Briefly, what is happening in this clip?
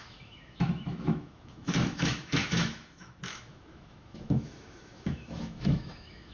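Cordless impact driver sinking drywall screws through a ceiling patch into the joists, in several separate bursts of rapid hammering.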